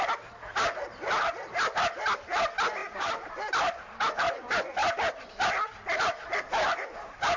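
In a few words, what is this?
dog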